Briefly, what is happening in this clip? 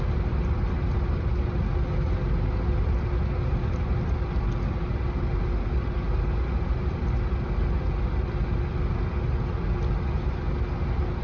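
A steady low mechanical drone with a constant hum, as from an idling engine or running machinery. Faint, scattered small clicks of a cat licking and chewing soft canned tuna sit above it.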